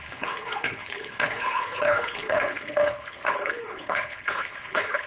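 Sliced onions sizzling as they start to fry in hot oil in a karahi, while a utensil stirs them, knocking and scraping against the pan about twice a second.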